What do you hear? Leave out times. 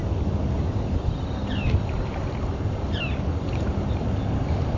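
Steady low outdoor noise of water and wind.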